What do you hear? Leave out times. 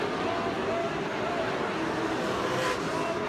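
A pack of late model stock car V8 engines running laps around an oval, a dense overlapping engine roar.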